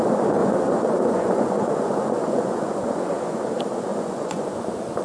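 Powder avalanche pouring down a mountain face: a steady, dense rushing rumble that slowly fades, with a few short sharp ticks in the second half.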